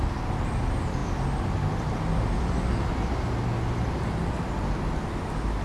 St Mary's Butts, Reading, UK - Blackbird alarm calls
Passing Bill's restaurant, I noticed the distinctive sounds of a Blackbird. I remembered that Phil Harding had mentioned the sound of this species is a bit like scissors and decided to record the sound so I could later compare it to the snip snip snip of my amazing pair of Ernest & Wright scissors. You can hear the rumble of Reading all around - truly there is nowhere in my town to get away from the bass of traffic - but you can also hear this bird, who has made its home in the trees near a restaurant and the church yard of St. Mary's Butts. The singing tones of the bus brakes, the snip snip snip of the Blackbird; these are all sounds of winter evenings in Reading. I really enjoyed standing in the cold blue light and listening to my town and this Blackbird making his evening calls within it. Recorded with EDIROL R09.